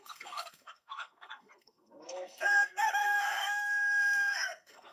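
A rooster crows once: the call starts about two seconds in with a rising note, then holds one long steady note for a couple of seconds and stops. Hens cluck in short calls before and after it.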